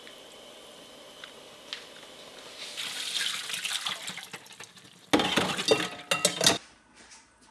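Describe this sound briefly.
Water boiling in a stainless pan on a gas stove, with a few sharp clicks of metal tongs against the pan, and a louder stretch of swishing as noodles are stirred in the water.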